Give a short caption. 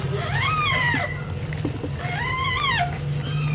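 Newborn kitten mewing.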